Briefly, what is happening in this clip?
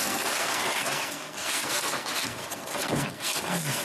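A board being handled and slid into place against wooden framing: irregular rubbing and scraping with several knocks.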